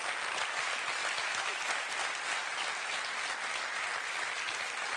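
Studio audience applauding, a dense, steady clapping from many hands.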